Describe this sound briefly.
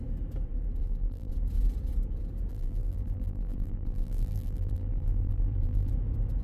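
Cabin noise of a car pulling away from a stop and driving on.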